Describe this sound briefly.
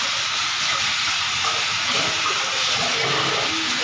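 Kitchen tap running into a stainless steel sink while hands are washed under it: a steady hiss of water that comes on suddenly.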